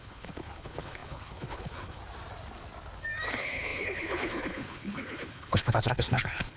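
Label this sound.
horse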